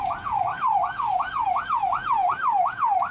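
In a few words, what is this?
siren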